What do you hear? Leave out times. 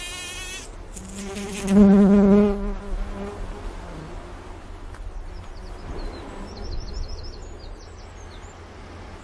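Bees buzzing as they fly about, several passing close to the microphone with a rising and falling buzz.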